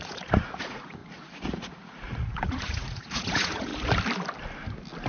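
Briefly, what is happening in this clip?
Rowing an inflatable boat: irregular splashes and knocks of the oars in the water and against the hull, over a light hiss of water and wind.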